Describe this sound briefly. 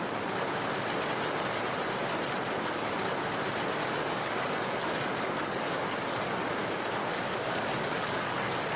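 Heavy rain falling steadily on corrugated metal roofs and leaves, a dense, even hiss with no thunder.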